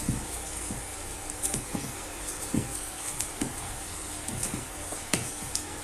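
Hand whisk clicking and knocking against the side of a mixing bowl at irregular intervals as it beats a thick batter of tapioca flour, coconut milk and eggs, over a faint steady hum.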